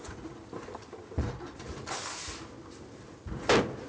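Household belongings being packed up: a few knocks and thumps against wooden furniture, the loudest near the end, with a stretch of rustling in between.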